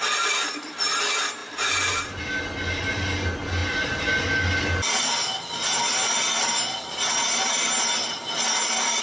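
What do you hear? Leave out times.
Lathe boring bar cutting the inside of a cast iron truck brake drum as it turns.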